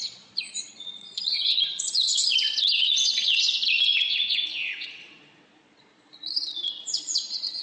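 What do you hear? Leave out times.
A songbird singing.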